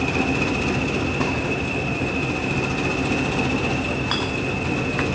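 English Electric Class 20 diesel locomotive's eight-cylinder engine running steadily, heard from an open window of the coach behind it, with a steady high turbocharger whistle over the deep engine note. A sharp click comes about four seconds in.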